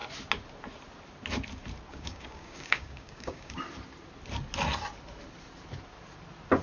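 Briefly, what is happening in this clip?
Spanner clicking and scraping on the rusty bolts of a drill-press stand's clamp as they are undone.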